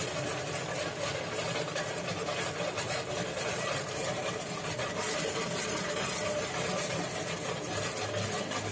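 Homemade electric cement mixer running: its motor and gear drive hum steadily while the drum turns and churns wet cement-and-sand mortar.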